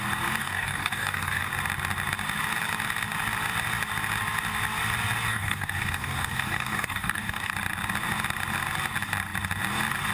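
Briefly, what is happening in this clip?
IMCA stock car's V8 engine running hard at race pace, its pitch rising and falling again and again through the laps, heard from inside the cockpit over a constant rattle of the car and camera.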